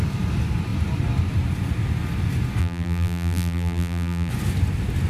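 Steady low rumble of cabin noise inside a Boeing 787 airliner descending on approach to land.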